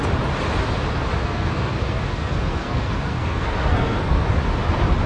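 Wind buffeting the microphone outdoors: a steady, uneven low rumble under an even hiss.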